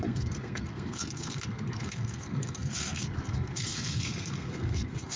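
Trading-card booster-pack wrappers, foil and clear plastic, crinkling and crackling as hands tear and handle them. The crackle comes in irregular spurts and is densest a little past the middle.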